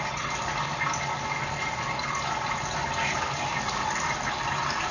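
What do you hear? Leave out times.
A hairless cat peeing into a toilet bowl: a steady trickle of urine into the water, running without a break.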